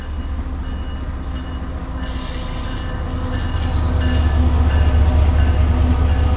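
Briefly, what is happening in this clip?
Union Pacific diesel-electric locomotive passing close with its engine running, hauling VIA Rail Canada passenger cars.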